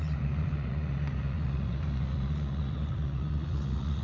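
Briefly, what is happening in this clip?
Steady low hum of an engine running.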